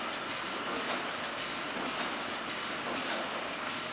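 Automatic vertical milk-powder sachet packing machine running: a loud, steady mechanical clatter with repeated clicks as it turns out filled sachets.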